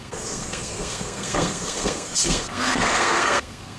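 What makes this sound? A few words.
water tap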